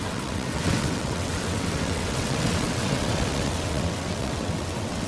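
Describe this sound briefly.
Ocean surf washing on the shore: a steady rush of waves.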